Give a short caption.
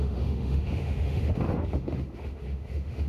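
Engines and exhausts of several classic and sports cars driving off one after another, a loud, deep rumble throughout.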